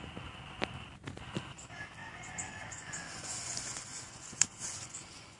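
A rooster crowing once, about one and a half seconds in, a call that falls in pitch at its end, with a few sharp clicks and some high chirps.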